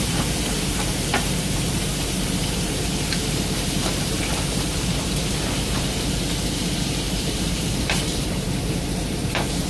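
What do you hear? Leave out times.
Marinated chicken breasts and lemon slices sizzling steadily on a George Foreman electric contact grill.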